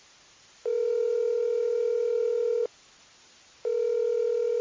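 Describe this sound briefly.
Telephone ringing tone on the line.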